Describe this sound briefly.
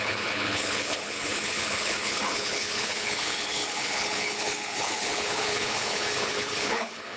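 Scotchman CPO 315 HFA-CNC automatic circular cold saw with a 12.5-inch, 160-tooth blade at about 150 RPM, cutting through 2-inch mild steel tubing: a loud, steady cutting noise over the hum of the running saw.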